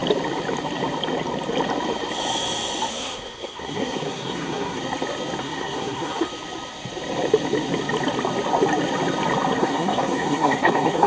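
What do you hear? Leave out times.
Scuba diver breathing through a regulator underwater.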